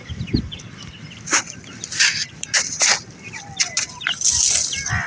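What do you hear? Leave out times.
Grey francolin chicks calling with short, soft peeps and chirps while foraging.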